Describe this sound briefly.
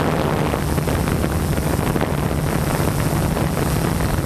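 A multirotor drone's motors and propellers heard from its onboard camera: a steady, unbroken hum mixed with wind rush.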